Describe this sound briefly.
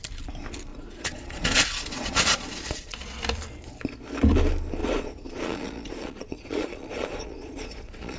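Humidifier frost being bitten and chewed close to the microphone: a dense, steady run of crisp crunches with a few louder bites scattered through.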